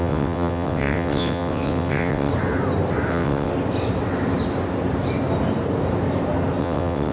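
Birds calling over a steady background noise: a handful of short, harsh calls in the first half, mixed with a few higher chirps.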